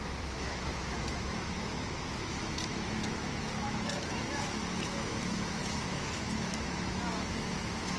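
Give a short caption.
Diesel engines of large coaches idling and moving off, a steady low hum under the general noise of the terminal.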